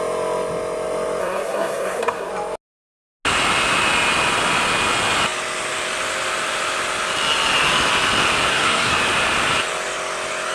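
A steady machine hum for about three seconds, then an electric angle grinder with a cutting disc running through an aluminium door profile: loud, even grinding with a high whine, starting suddenly about three and a half seconds in.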